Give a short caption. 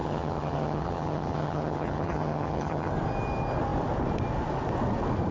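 Motorbike ride through city traffic picked up by an action camera's built-in microphone.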